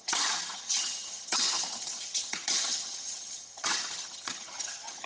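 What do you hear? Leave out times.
Doubles tennis rally on an indoor hard court.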